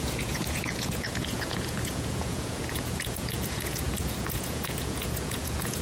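A ragdoll cat eating soft wet pâté cat food: faint, irregular wet chewing clicks.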